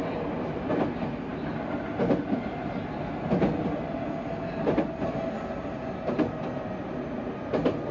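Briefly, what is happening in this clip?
JR West 207 series electric train running along the line: a steady rumble of the running gear, with the wheels clicking over rail joints at uneven intervals and a faint motor whine that comes and goes.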